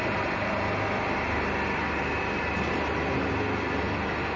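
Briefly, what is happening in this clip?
Steady, loud drone of running factory machinery on an animal-fat rendering line: the motors and pumps of the processing equipment, with a few faint held tones over a dense rumble.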